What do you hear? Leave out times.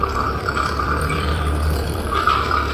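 Motorcycle engine running steadily while riding over a dirt trail, with light rattles and ticks from the bike on the rough surface.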